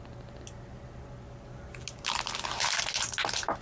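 Crinkling and rustling of Doorables mystery-box toy packaging being handled and opened, starting about two seconds in after a near-silent stretch.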